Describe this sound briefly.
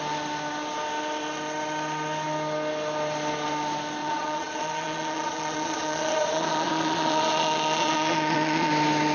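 Whine of an RC hovercraft's 11.1 V brushless electric motor and propeller: a steady pitched drone that dips and rises in pitch with the throttle.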